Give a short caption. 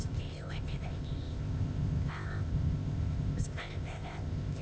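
A woman talking at length over a steady low hum.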